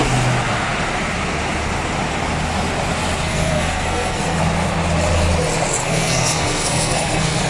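Steady road traffic noise with a low engine hum, and a few faint high sounds near the end.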